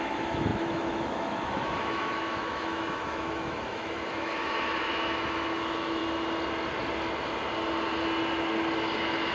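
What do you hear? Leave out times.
Boeing 777-200ER's twin turbofan engines running at low taxi power: a steady hum with several high whining tones that drift slightly in pitch, and no rise in power.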